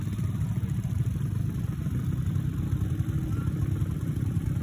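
An engine idling steadily, an even low rumble with no change in speed.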